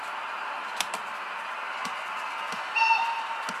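Button clicks on a Fleischmann Profi-Boss handheld DCC controller over a steady hiss, with one sharp click about a second in and a short high tone about three seconds in.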